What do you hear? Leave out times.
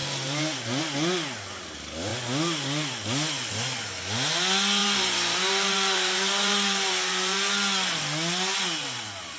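Two-stroke chainsaw cutting black locust wood.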